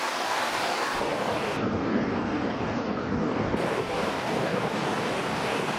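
Rockfall as a large rock outcrop collapses, heard as a steady rushing noise mixed with wind on the microphone, with no distinct impacts.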